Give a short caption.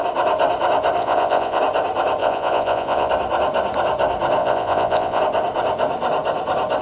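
Soundtraxx Tsunami sound decoder in a Bachmann G-scale Climax model locomotive playing the fast, even chuffing of a geared steam engine through the model's small speaker as it runs.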